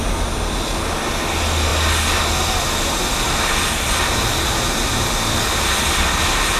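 Hot air rework station blowing a faint, steady hiss onto a small 8-pin flash chip to melt its solder so it can be lifted off a hard-drive circuit board. The hiss grows a little louder about one and a half seconds in.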